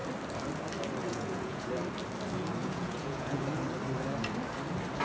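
Steady rain, a constant hiss, under the murmur of many people talking. Near the end there is a short, louder sound.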